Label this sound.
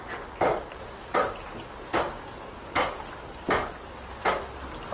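kitchen utensil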